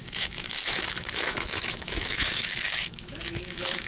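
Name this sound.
card pack wrapper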